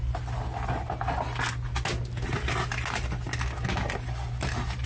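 Hands rummaging through a clear plastic small-parts box: scattered light plastic clicks and rustling, the sharpest click about two seconds in, over a steady low hum.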